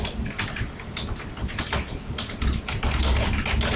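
Typing on a computer keyboard: an uneven run of key clicks, busiest in the second half.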